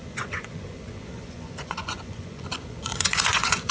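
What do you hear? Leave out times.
Graham crackers handled in a plastic tub: faint light ticks.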